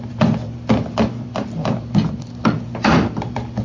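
Hands patting and pressing pizza dough into an aluminium baking tray: soft, irregular taps, with one louder knock a little over two and a half seconds in.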